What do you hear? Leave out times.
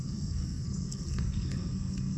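Lake-shore ambience: a steady high drone of insects with a few short bird chirps and faint clicks, over a low rumble.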